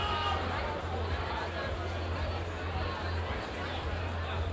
cologne, gloria, audience before concert
inside the club hall - audience before a concert
soundmap nrw - social ambiences and topographic foeld recordings
gloria, apostelnstraße, 15 August